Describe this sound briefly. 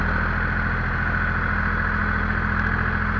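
Zetor 5245 tractor's four-cylinder diesel running under way, heard from inside the cab, with a steady high whine over the engine note.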